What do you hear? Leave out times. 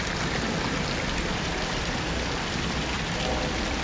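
Water splashing and trickling steadily from tiered garden fountains.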